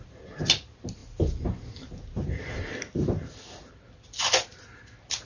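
Scattered handling noises at a workbench as a roll of masking tape is fetched: light knocks, clicks and rustles, with a brief louder rasp about four seconds in and a shorter one about a second later.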